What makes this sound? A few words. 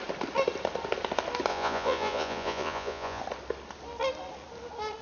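swan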